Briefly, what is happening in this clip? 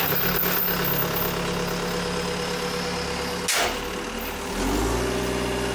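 Cat 287C compact track loader's diesel engine running.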